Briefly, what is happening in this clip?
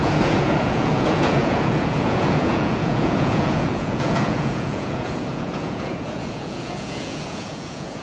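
R188 subway train pulling out of the station.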